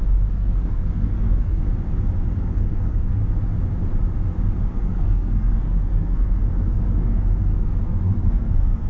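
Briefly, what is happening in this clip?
A car on the move: a steady low rumble of engine and tyre noise with no change in pace.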